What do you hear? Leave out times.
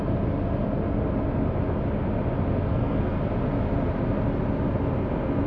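Steady low drone of a passing Panamax bulk carrier's engine, growing slightly louder as the ship's stern comes abreast.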